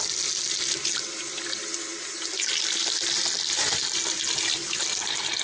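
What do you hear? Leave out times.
Kitchen faucet running steadily into a metal pot of silverware in the sink, with a few sharp clinks of forks and spoons as they are scrubbed under the stream.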